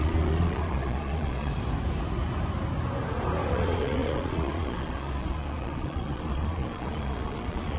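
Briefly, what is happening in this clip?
City road traffic: motor scooters and cars driving past close by, a continuous hum of engines and tyres.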